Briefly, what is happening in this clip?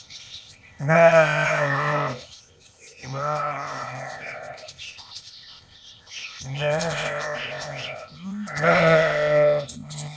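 Water buffalo calling repeatedly.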